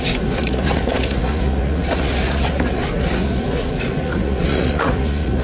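Fast-food restaurant room noise: a steady low hum under faint background voices, with a few short knocks or clicks, the sharpest about five seconds in.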